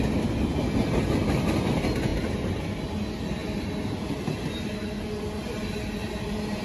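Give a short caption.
Freight train of covered hoppers, tank cars and autoracks rolling past close by.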